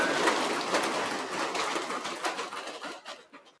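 A room of students applauding, the clapping dying away after about three and a half seconds.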